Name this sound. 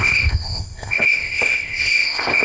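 cricket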